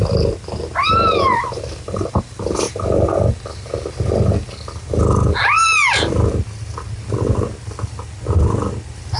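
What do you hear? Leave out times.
Nursing mother cat purring.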